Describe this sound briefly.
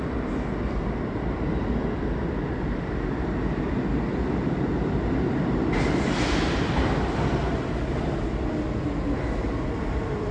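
R46 subway train pulling into the station: a steady rumble of wheels on the rails.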